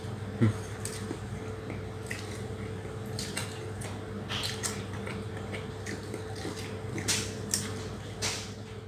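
A person eating rice by hand from a steel bowl: soft chewing and mouth smacks, with scattered small clicks from fingers and food against the bowl, the sharpest about half a second in. A steady low hum lies underneath.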